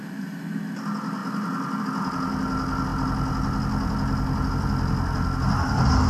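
Milling machine spindle running at 650 rpm with a steady motor hum. About half a second in, a 4-flute slot drill starts cutting a 5 mm deep climb-milling pass in a mild steel block, adding a steady high-pitched cutting noise that grows louder.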